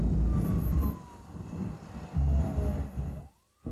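Low rumble with a faint distant siren whose pitch slides slowly downward, both fading away near the end.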